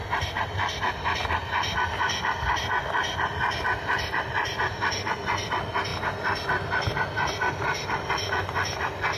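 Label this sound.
model train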